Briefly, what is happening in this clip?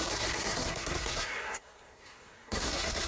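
Automatic gunfire from a mobile battle-royale shooter game, played through a phone's speaker.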